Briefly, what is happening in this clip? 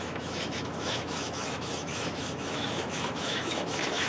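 Pastel stick scratching across paper on a drawing board in quick, repeated hatching strokes.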